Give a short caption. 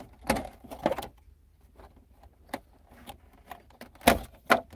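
Scattered sharp plastic clicks and short rustling scrapes from handling a car radio unit and its wiring-harness plugs in the dashboard.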